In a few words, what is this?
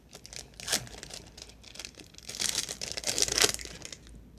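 plastic wrapper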